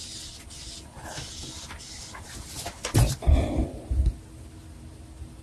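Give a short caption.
Light metal knocks and clinks as a hammer head is handled and clamped in a steel bench vise.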